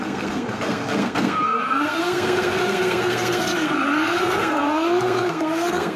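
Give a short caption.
A performance car driven hard, with the engine at high revs and tyres squealing.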